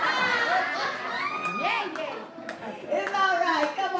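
Women's voices calling out and exclaiming over one another, with a few scattered handclaps.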